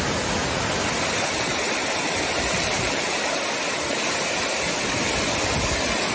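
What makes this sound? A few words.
river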